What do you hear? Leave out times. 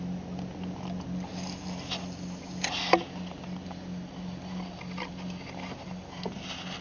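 A steady low hum, with a few sharp clicks and knocks from handling.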